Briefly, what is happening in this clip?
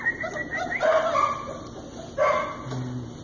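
Young puppies whining and yipping.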